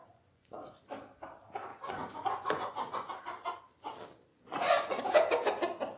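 Chickens clucking in a rapid series of short calls, with a louder, denser burst of calling about four and a half seconds in.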